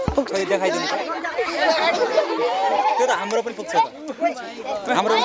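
A crowd of children chattering, many voices talking over one another, busiest through the middle.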